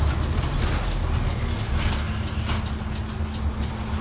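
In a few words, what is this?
bus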